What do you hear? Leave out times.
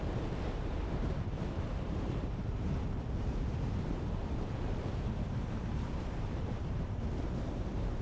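Steady low rumble of wind and road noise from a car driving along, with wind buffeting the microphone.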